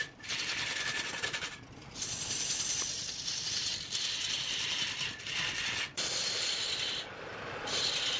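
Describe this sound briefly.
Turning tool cutting into a large log spinning on a wood lathe: a continuous scraping hiss of wood being shaved off, broken by many brief breaks.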